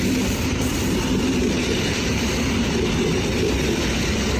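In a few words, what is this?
electric train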